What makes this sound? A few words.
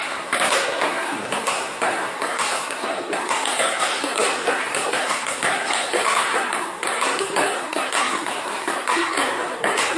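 table tennis ball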